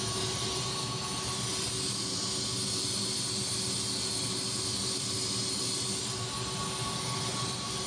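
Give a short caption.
Turbine helicopter's engine and rotor running, a steady loud whine with engine noise, heard from inside the cockpit.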